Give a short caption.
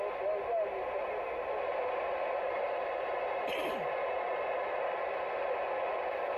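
Uniden Grant XL CB radio receiving: a steady hiss of static from its speaker, narrow and radio-like, with no clear voice.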